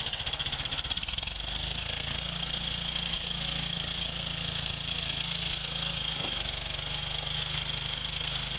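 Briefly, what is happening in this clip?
Ford 2000 tractor's three-cylinder engine being started.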